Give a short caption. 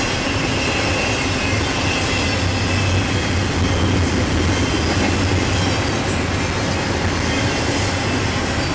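Double-stack intermodal container well cars of a freight train rolling past: a loud, steady rumble of steel wheels on rail, with a faint high wheel squeal over it.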